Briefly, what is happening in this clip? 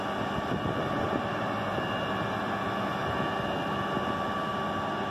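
Flatbed tow truck's engine running steadily while its winch draws a pickup truck up the tilted bed: an even mechanical drone with a steady hum.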